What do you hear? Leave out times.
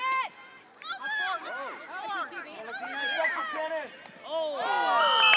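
Children shouting across the field.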